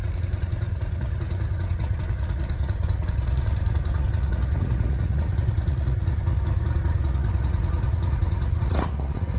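Harley-Davidson Road Glide Special's 131-cubic-inch Milwaukee-Eight V-twin engine idling steadily with a pulsing beat. A single brief click near the end.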